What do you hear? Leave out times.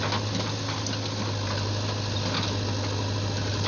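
JCB 3DX backhoe loader's four-cylinder diesel engine running steadily with a low hum, as its backhoe bucket digs through rubble.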